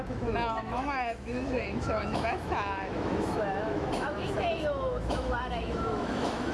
Ingá, Niterói - Rio de Janeiro, Brazil - Glauber's Bar
End of meeting in the Glauber's bar.